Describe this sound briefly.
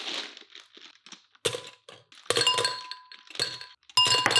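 A bag of gumballs poured into a glass gumball-machine globe: a dense, continuous clatter of balls hitting the glass and each other, with the glass ringing.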